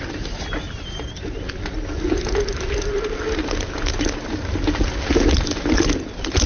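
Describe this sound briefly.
E-bike ride along a trail: steady low rumble of tyres and wind on the microphone, scattered clicks and knocks, and a low whine that rises and falls now and then.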